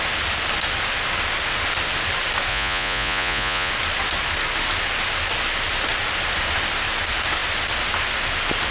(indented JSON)
{
  "title": "Berlin Bürknerstr., backyard window - rain in backyard",
  "date": "2019-08-18 18:18:00",
  "description": "rain drops on leaves and trash bins. a memory soon? The dense vegetation in this yard will dissapear soon, replaced by terrakotta tiles. Trash cans will remain.\n(Sony PCM D50, Primo EM172)",
  "latitude": "52.49",
  "longitude": "13.42",
  "altitude": "45",
  "timezone": "Europe/Berlin"
}